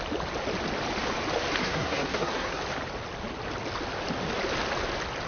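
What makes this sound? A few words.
running water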